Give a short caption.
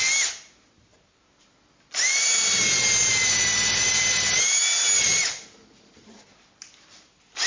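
Cordless drill spinning a rubber eraser disc against the car's paint to strip leftover spoiler adhesive. It runs in four bouts.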